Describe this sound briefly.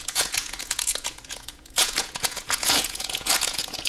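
Plastic foil wrapper of a Donruss football card pack being torn open and crinkled as the cards are pulled out: a dense, irregular crackling.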